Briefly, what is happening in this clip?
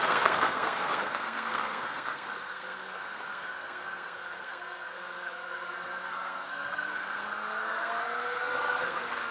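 Yamaha YZF-R6 inline-four engine heard from on board at speed, with wind rushing past.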